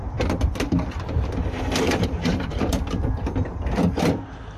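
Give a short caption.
Irregular clicks and knocks of handling.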